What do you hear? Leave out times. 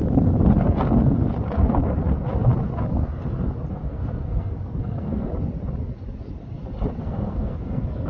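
Heavy wind noise on the microphone.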